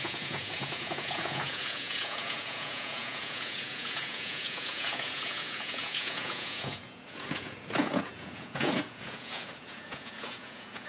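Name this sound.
water tap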